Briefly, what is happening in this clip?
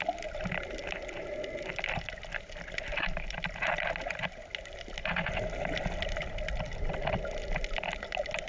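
Muffled water sound heard by a camera held underwater: a steady wash of moving water with many scattered sharp clicks and crackles.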